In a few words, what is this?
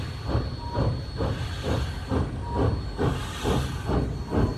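steam train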